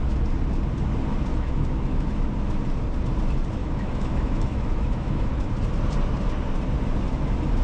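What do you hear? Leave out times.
Steady road and engine noise heard inside a moving car's cabin while driving along at road speed: an even, low-pitched noise of tyres on asphalt and the engine.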